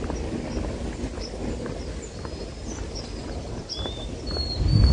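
Small birds giving short high chirps, with one longer high whistled note near the end, over light footsteps on a path. A low rumble comes in near the end.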